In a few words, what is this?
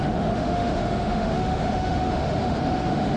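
drone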